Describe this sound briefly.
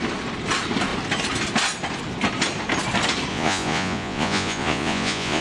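Passenger train rolling past, its steel wheels clicking steadily over the rail joints in a continuous clickety-clack.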